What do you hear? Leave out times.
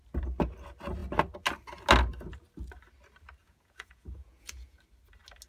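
Irregular clicks, knocks and rattles of hands unplugging plastic wiring connectors and working sealed lead-acid batteries loose from a scooter's battery tray.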